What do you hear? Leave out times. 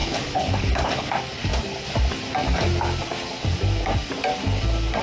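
Spatula stirring chopped onions and green capsicum frying in oil in a nonstick pan: a steady sizzle with irregular scraping and tapping strokes of the spatula against the pan.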